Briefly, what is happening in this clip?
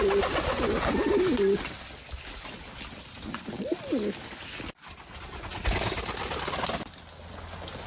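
Domestic pigeons cooing, a run of repeated wavering low coos from the feeding flock.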